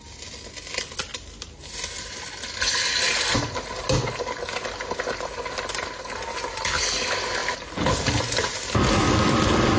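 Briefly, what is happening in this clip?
A few knocks.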